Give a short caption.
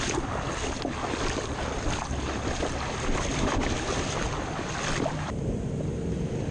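Wind buffeting the microphone over small waves lapping and splashing in shallow water at the shoreline, with scattered short splashes and ticks.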